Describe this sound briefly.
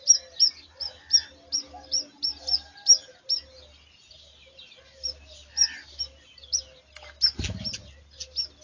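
Brown rock chats chirping at the nest.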